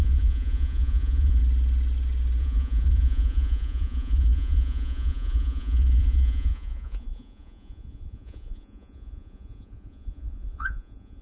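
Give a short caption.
Ashok Leyland Dost's CNG engine running with a heavy low drone.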